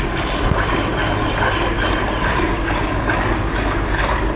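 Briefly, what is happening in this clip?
A cow being hand-milked: faint, steady hissing of milk streams squirting into a steel bucket.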